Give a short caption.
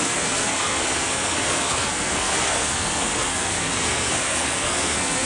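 Steady rushing of water and wind past a moving river tour boat, heard from its open deck, with a faint steady low hum underneath.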